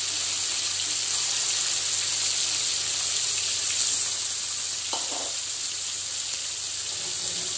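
Bata fish pieces frying in hot mustard oil in a steel kadai: a steady high sizzle as more pieces are slid into the oil. A brief knock about five seconds in.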